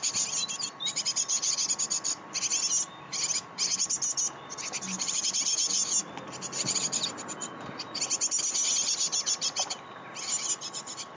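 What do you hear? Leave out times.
Great tit nestlings begging for food.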